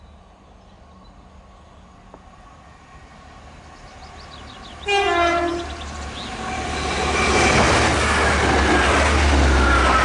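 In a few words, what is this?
train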